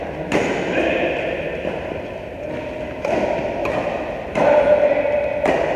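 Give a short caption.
Badminton rally.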